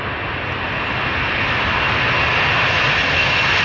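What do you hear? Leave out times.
Boeing 747-400's four turbofan engines at takeoff thrust as the jet rolls down the runway past and lifts off.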